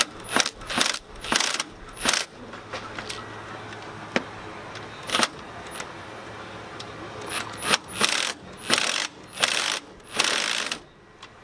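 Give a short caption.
Ratchet clicking in quick runs as it tightens the bolt on a car battery's positive terminal.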